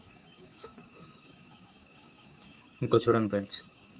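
Low background with a steady high-pitched buzz. About three seconds in, a man's voice makes a short sound or word lasting about half a second.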